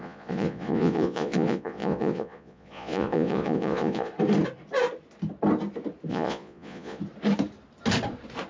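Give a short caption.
Hand saw cutting through a timber shed floorboard in runs of quick back-and-forth strokes, with short pauses between runs. The board is rotten and is being cut back to the beam.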